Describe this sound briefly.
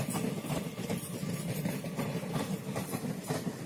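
Blue Indian Railways express coaches passing slowly: a steady rumble with the clickety-clack of steel wheels over the rail joints, many sharp clicks following one another.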